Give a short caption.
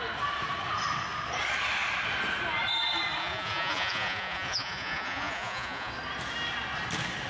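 Volleyball match sounds in a large gym: the ball being hit and bouncing, with players' voices calling out, all echoing in the hall.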